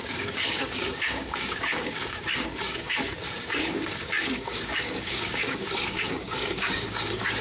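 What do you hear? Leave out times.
Milk squirting from a cow's teats into a partly filled galvanized metal bucket during hand milking: hissing jets in a regular rhythm as the hands squeeze in turn.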